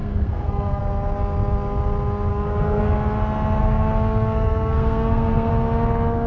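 Sport motorcycle engine pulling hard at highway speed, its pitch climbing steadily as it accelerates in gear, then dipping briefly near the end at an upshift. Heavy wind rumble on the microphone underneath.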